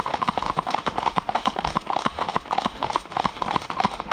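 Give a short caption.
Horses' hooves clip-clopping on a tarmac road, the steps of two horses overlapping in a quick, irregular run of knocks.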